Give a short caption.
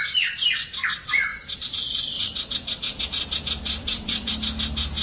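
Female common iora calling nonstop: a fast, harsh, rasping chatter, broken every so often by quick runs of rising whistled notes.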